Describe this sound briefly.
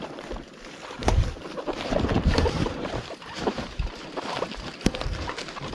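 A bicycle and rider moving through wet, trampled forest undergrowth: irregular squelches, rustling, crackles and sharp twig snaps, with a few low thumps.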